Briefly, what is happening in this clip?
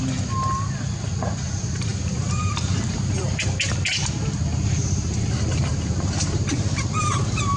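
Baby macaque giving short squeaky calls.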